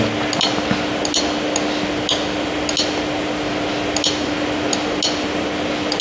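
Six faint, sharp computer mouse clicks, roughly one a second, as buttons on an on-screen calculator are clicked; otherwise near silence with a faint steady hum.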